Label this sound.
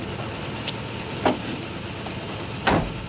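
car horn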